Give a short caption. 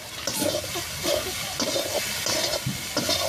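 Freshly added vegetables and fish heads sizzling in hot mustard oil in a steel kadai as they are stirred.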